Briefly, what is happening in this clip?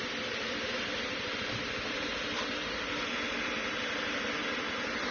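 Diesel engine of a Hino dump truck pulling up a muddy dirt slope, a steady engine drone that grows slowly louder as the truck comes closer.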